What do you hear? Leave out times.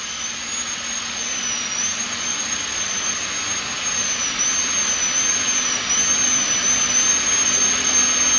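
High-speed air-turbine dental handpiece running with its bur cutting a plastic typodont tooth during occlusal reduction for a crown: a steady high-pitched whine that dips slightly in pitch now and then as the bur bites.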